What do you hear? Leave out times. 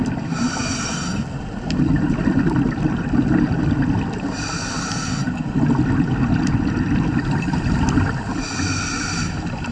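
Scuba diver breathing through a regulator underwater. Each breath opens with a short hiss from the demand valve on the inhale.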